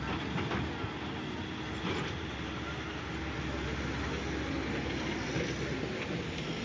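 Diesel road-construction machinery (motor grader and road rollers) running steadily, with a clattering mechanical noise and a few sharp knocks.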